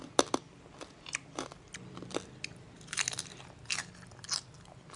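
Close-miked eating sounds: biting and chewing with crisp crunches and wet mouth clicks, a denser run of crunching a little past halfway, as someone eats chicken noodle soup.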